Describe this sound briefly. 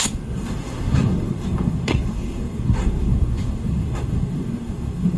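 Sharp metallic clicks of a .45 semi-automatic pistol being handled and readied.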